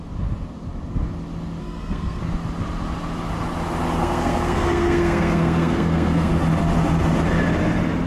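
Class 166 Turbo diesel multiple unit passing close by: the steady drone of its diesel engines over the rumble of the train, growing louder as the coaches go past, then cutting off suddenly near the end.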